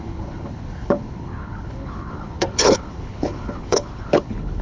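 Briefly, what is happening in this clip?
Small birds chirping and warbling in the background, with a scattered series of short sharp knocks.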